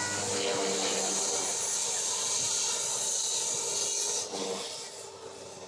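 Compass Warp 360 electric RC helicopter in flight: a loud rotor whoosh over a steady motor whine that starts suddenly, holds for about four and a half seconds, then falls off to a fainter hum.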